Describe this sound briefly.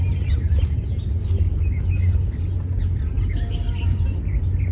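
Many small birds chirping and twittering, short high calls coming thick and fast, over a steady low rumble.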